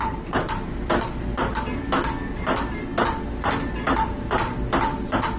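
Table tennis rally: the ball clicks back and forth off the paddles and a folding ping-pong table in an even rhythm of about three to four hits a second, with no miss or pause.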